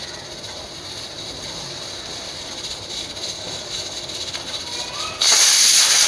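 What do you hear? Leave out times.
5.5-litre stainless pressure cooker on a gas burner.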